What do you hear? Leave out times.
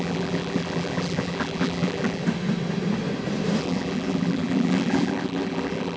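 Empty coal hopper cars of a freight train rolling steadily past: a continuous rumble of steel wheels on rail, with scattered clicks as the wheels pass over the track.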